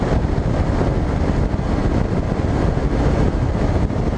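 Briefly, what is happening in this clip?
Bass boat running at speed across open water: a loud, steady rush of wind on the microphone over the outboard motor's drone and the hull cutting through the water.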